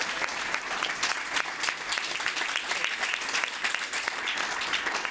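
Audience applauding: many hands clapping at a steady level.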